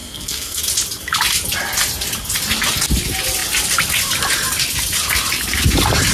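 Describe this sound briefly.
Rainwater pooled on a flat roof splashing and dripping as bare feet wade through it, with many small scattered splashes.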